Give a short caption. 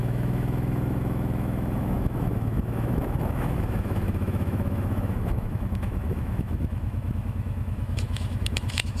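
Kawasaki Brute Force 750i ATV's V-twin engine running at low speed over rough ground, the throttle rising and easing several times.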